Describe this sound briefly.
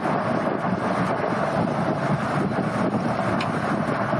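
Steady wind rushing over the microphone, with the road noise of the moving bus and the traffic around it. It is heard from the upper deck of a double-decker bus at speed, loud and unbroken, with a few faint ticks.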